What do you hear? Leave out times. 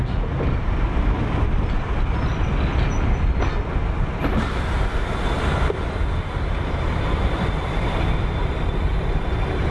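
Brush Type 2 (Class 31) diesel-electric locomotive working, its English Electric 12SVT engine giving a steady, heavy low sound throughout.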